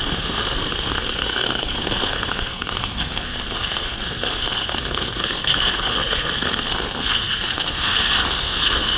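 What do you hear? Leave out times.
Skis sliding slowly over packed snow behind a walking husky.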